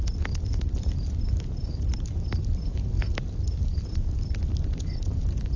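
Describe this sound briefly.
Nature-sounds ambience.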